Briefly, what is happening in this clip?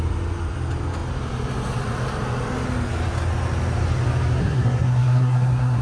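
Truck engine running steadily under load as the truck climbs a ghat road.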